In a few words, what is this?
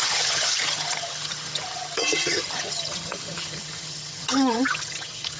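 frying oil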